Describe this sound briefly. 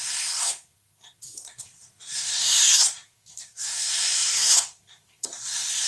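Black abrasive paper rasping against a metal watch case ring in repeated back-and-forth strokes.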